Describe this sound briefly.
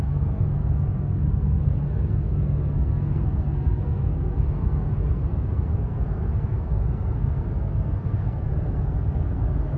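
Steady in-cabin drone of a 2004 Toyota Tacoma PreRunner's 2.7-litre four-cylinder engine cruising at about 60 mph, near 2,000 rpm, with road and tyre noise.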